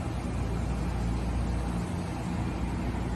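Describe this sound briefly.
NJ Transit Arrow III electric multiple-unit train moving slowly past the platform: a steady low rumble and hum from its motors and wheels.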